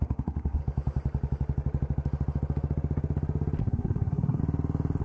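Royal Enfield Classic 350's single-cylinder engine running on the move, its exhaust beat steady and slowly quickening as the bike picks up speed.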